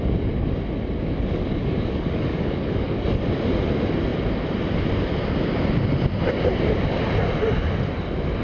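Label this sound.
vehicle ride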